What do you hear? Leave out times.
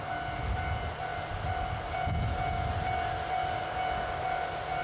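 Diesel freight train at the station: a steady whine over a low rumble that swells and eases a few times.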